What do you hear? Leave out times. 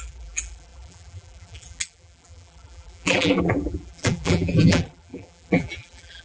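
Small clicks and taps of a screwdriver tip and plastic phone parts being pried and handled.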